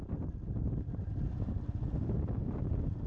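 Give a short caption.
Motorcycle engine running while the bike is ridden along a bumpy dirt lane, heard from the rider's seat, with a steady rumble and a constant patter of small knocks and rattles.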